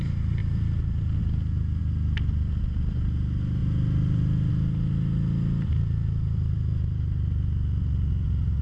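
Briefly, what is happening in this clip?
2013 Harley-Davidson V-Rod Muscle's liquid-cooled V-twin engine running under way.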